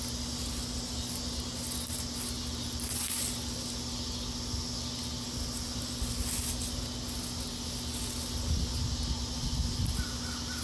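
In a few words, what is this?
leaves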